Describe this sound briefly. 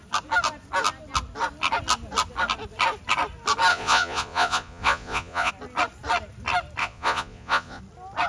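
A flock of birds calling.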